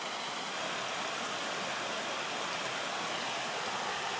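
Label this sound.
stream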